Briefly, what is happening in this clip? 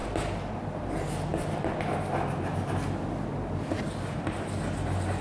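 Chalk scratching and tapping on a chalkboard as words are written by hand, with small clicks scattered through, over a steady low room hum.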